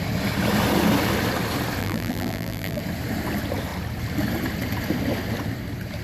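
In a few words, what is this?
sea waves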